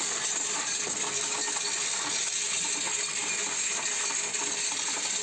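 Coinstar coin-counting machine taking in a large load of copper euro cent coins: a dense, continuous clatter of coins being pushed by hand through its perforated metal tray into the counter.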